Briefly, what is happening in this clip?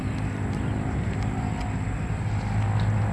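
A steady low engine drone, an engine running at an even speed without change.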